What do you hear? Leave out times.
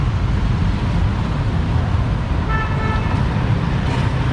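Steady street traffic noise from passing motorbikes and cars.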